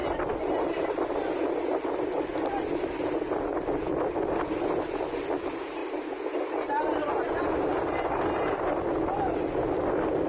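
Strong wind buffeting the microphone over rough sea water churning and slapping against moored boats' hulls in a storm, a loud, steady rush throughout.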